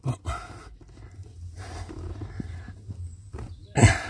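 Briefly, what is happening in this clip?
A man's low, drawn-out straining grunt and breathing as he tries to force a connector plug onto the clutch position sensor in a cramped footwell.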